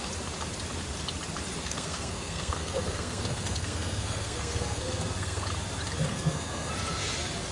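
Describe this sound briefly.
Steady outdoor background noise, an even rushing hiss like water or wind in foliage, with scattered faint ticks and small blips.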